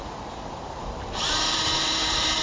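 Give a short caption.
Power drill with a 3/16-inch bit boring mounting holes through the side of a plastic kayak hull.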